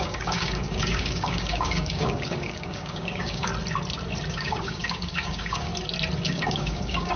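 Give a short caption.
Tap water running into a stainless steel sink and splashing over a raw blue swimmer crab as it is rinsed by hand, with light clicks of the shell being handled.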